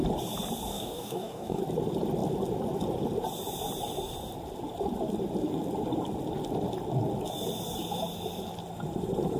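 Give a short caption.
Scuba diver breathing through a regulator underwater: a short hiss from the regulator on each inhale.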